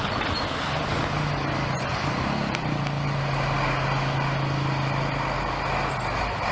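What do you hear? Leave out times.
Road vehicles (a car, a dump truck and a chiva bus) driving slowly through muddy puddles: engines running steadily, with tyres churning through water and mud.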